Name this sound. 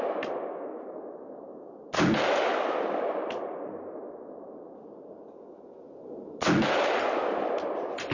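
rifle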